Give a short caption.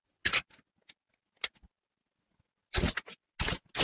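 Steel tube pieces being handled and knocked on a steel workbench, with clusters of short crackling bursts from tack-welding the frame. The sounds come in separate short spells with dead silence between them.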